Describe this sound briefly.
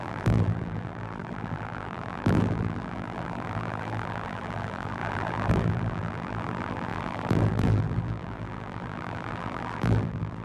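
Aerial firework shells bursting overhead: about a dozen sharp booms at uneven intervals, some in quick pairs, with a steady background noise between them.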